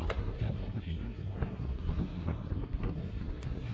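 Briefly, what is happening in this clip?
Wind buffeting the microphone in a steady, fluctuating low rumble, with faint voices now and then.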